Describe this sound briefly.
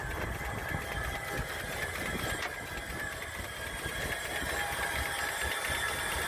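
A 2011 Toyota Tundra's 5.7-litre V8 idling steadily, with a steady high whine over the engine sound.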